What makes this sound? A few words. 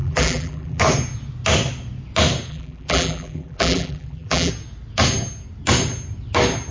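wood chopping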